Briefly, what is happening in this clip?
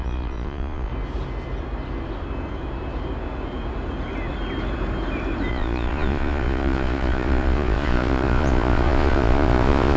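V/Line N class diesel-electric locomotive approaching and passing with its carriages.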